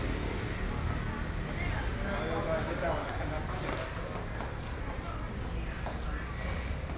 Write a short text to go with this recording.
at the Cinema entrance, Sony PCM D50 + Soundman OKM II